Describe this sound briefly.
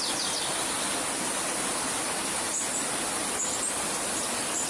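Shallow river flowing over stones with a steady rush. Small birds call above it.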